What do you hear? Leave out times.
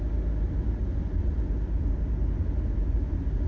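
Car driving at highway speed, heard from inside the cabin: a steady low road and engine rumble.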